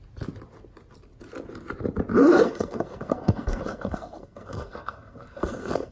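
Zip of a blue vinyl toy-shaped zipper pouch being opened, and the pouch and its contents rustling as they are handled. The sound comes in short raspy runs, loudest about two and a half seconds in.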